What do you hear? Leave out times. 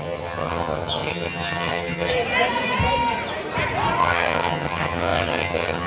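Basketball game in a gymnasium: a basketball bouncing on the hardwood court, with repeated short thuds, under the talk of spectators and players.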